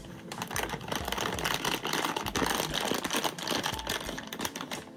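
Plastic blind-bag wrapper crinkling and crackling as it is opened and handled and a die-cast toy car is pulled out, a dense run of crackles loudest in the middle seconds.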